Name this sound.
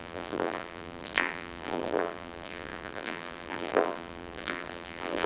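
clicks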